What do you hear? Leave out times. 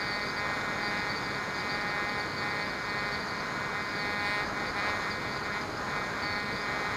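Onboard sound of a Bixler foam RC plane in flight: its electric motor and propeller running steadily with an even whine, over a constant rush of wind noise.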